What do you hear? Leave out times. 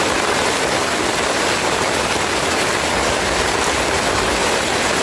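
Heavy rain falling on banana leaves, a steady dense hiss.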